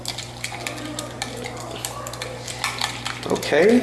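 A spoon clinking and scraping against a bowl while a sauce is stirred, in many small irregular clicks. A short burst of voice comes near the end.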